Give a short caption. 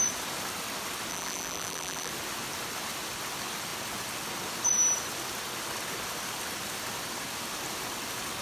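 Steady rushing of a shallow rocky stream.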